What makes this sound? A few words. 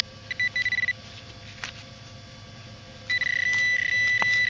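pinpointer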